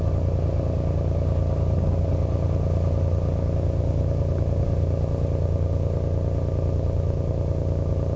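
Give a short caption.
Engine of a small 20-ton fishing-boat-type car ferry running steadily under way: a constant low drone with a strong hum.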